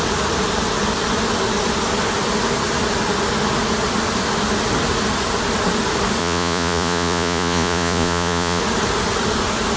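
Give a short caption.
A swarm of bees buzzing steadily: the dense, even hum of many bees in flight at once, coming and going in a busy stream.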